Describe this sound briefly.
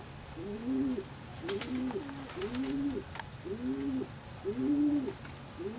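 Domestic pigeons cooing.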